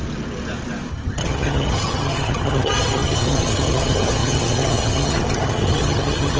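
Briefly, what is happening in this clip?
Wind rumbling on a GoPro's microphone mounted on a BMX bike riding along a street with car traffic.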